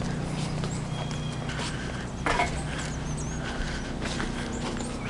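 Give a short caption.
Footsteps on a deck, slow and irregular.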